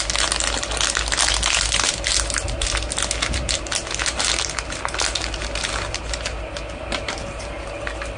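Thin plastic wrappers crinkling and crackling in the hands as a small toy is worked out of its clear bag. The crackling is densest in the first half and thins out over the last few seconds.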